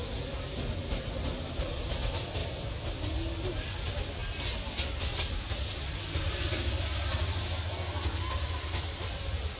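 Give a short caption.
Steady low rumble and hiss of outdoor background noise.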